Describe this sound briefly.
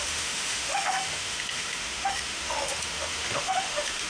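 Light metallic clicks and ticks of a small wrench working the oil filter cover bolts on a Suzuki Raider 150 engine, as the bolts are run in and tightened.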